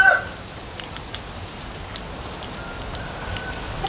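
A rooster's crow ends in the first half-second. Then comes quiet rural background with a few faint clicks.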